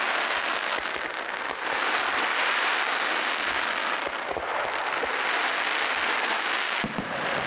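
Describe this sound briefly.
Aerial fireworks going off.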